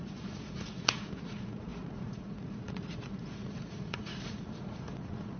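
Handling of a metal link watch band: one sharp click about a second in and a softer click around four seconds in, with faint rustling over a steady low hum.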